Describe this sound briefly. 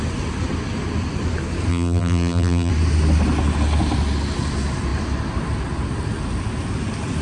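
Traffic passing on a rain-wet street: tyres hiss on the wet pavement and car engines go by, swelling louder a few times as cars pass close.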